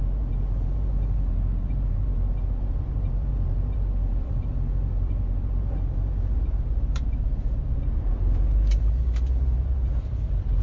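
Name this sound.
truck engine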